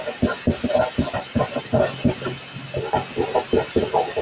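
Felt-tip pen writing on a paper worksheet: faint, irregular short scratches and taps of the tip on the paper.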